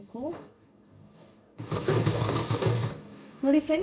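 Sewing machine running in one short burst of about a second, stitching a seam through cotton-like dress fabric, starting a little before the middle and stopping suddenly.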